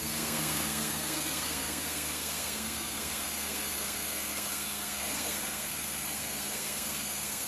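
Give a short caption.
Pressure washer spraying: the steady hiss of the high-pressure jet on a soaped nylon seat belt, over the low hum of the washer's motor and pump. The spray starts abruptly as the trigger is pulled.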